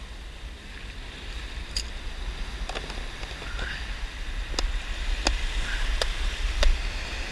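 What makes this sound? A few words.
sea waves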